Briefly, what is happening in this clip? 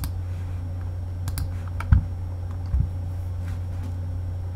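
Computer mouse clicks while plotting points of a polygonal lasso selection in Photoshop: about eight sharp clicks, some in quick pairs, with the loudest.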